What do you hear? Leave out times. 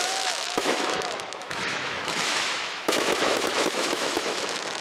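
Aerial fireworks display: shells bursting overhead in rapid, irregular bangs that come in clusters, with a haze of crackle and rumble between reports.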